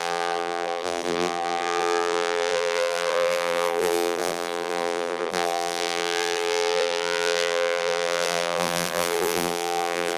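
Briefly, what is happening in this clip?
Several Formula 1 cars' 2.4-litre V8 engines running at high revs as they pass in close succession, their overlapping high-pitched notes sweeping up and down with gear changes and each car going by.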